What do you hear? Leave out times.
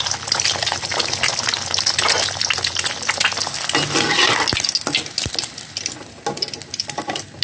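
Eggs frying in hot oil in an aluminium wok, sizzling and crackling.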